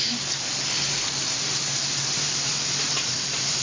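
Pork belly slices sizzling on a tabletop samgyupsal grill pan, a steady hiss, with a low steady hum underneath.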